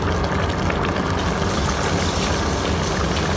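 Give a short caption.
Pot of chicken tinola broth simmering on the stove, a steady bubbling hiss, with a few sharp clinks as the glass lid is lifted off and set back on.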